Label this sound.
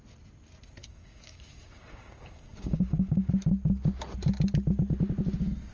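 ratchet spanner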